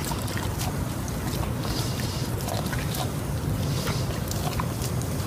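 Newfoundland dog nibbling corn kernels off the cob: faint, irregular crunching clicks of teeth on the kernels, one a little louder about two and a half seconds in.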